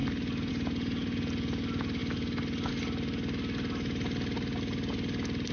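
A small engine idling steadily, with an even, fine pulse, and a few faint ticks over it.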